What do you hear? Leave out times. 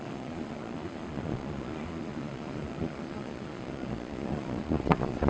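Heavy post-hurricane surf breaking and washing up the beach, a steady rush of noise.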